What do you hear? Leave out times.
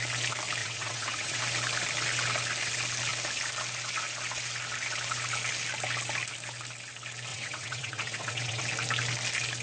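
Chicken wings deep-frying in hot oil in a cast iron skillet: a steady sizzle and crackle, over a constant low hum.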